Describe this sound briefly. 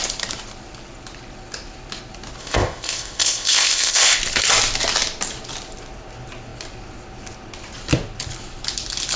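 Plastic trading-card pack wrappers being torn open and crinkled by hand, in several short bursts with quieter gaps between.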